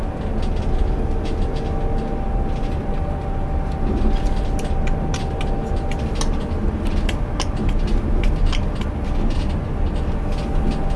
yagur junction - bus ambience
inside a walking bus, bus stop announcing sounds, someone getting out, and beatbox attempts